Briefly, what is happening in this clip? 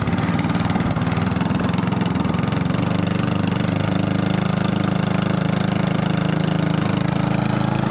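Predator 212 single-cylinder four-stroke engine with a stage 3 kit pull-started on the recoil.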